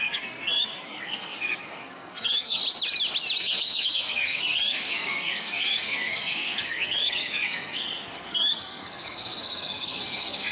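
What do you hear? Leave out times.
Wild birds chirping and calling, many short rising notes, as a nature soundscape.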